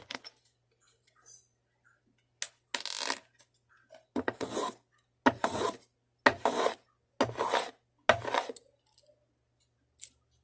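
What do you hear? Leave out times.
Hand tools working small wooden kumiko strips.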